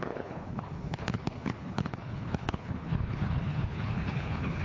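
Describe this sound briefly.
Aerial fireworks shells bursting in rapid succession: many sharp bangs and crackles over a continuous low rumble.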